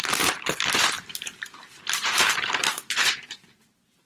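Sheets of paper being leafed through, rustling and crinkling in two bouts as pages are turned.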